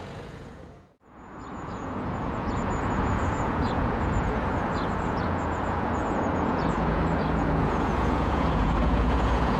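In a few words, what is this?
diesel locomotive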